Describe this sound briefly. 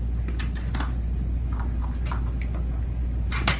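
Sheltie puppy chewing and pawing at a torn piece of cardboard: faint scattered rustles and clicks.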